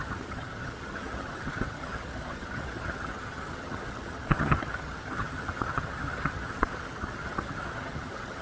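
Bicycle riding over brick paving, heard muffled through an action camera's waterproof case: a steady hiss with irregular knocks and rattles from the bike over the bricks, the strongest about four and a half seconds in.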